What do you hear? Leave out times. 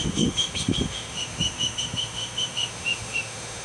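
Osprey calling.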